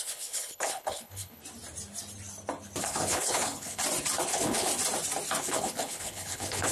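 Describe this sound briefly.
A small brush scrubbing back and forth over a brass hinge in quick scratchy strokes.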